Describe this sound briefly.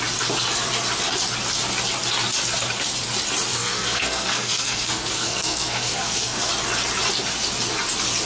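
A few scattered clicks.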